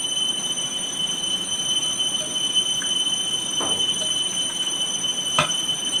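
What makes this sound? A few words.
spatula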